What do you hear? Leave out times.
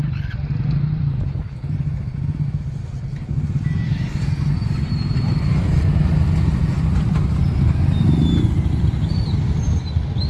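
Many motorcycles and scooters running together as they pull away and cross the railway tracks: a steady, loud drone of small engines, with short high chirps scattered through it.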